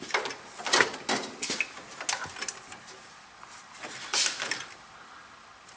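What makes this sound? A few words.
handling noise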